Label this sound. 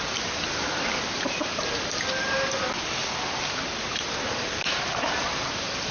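chicken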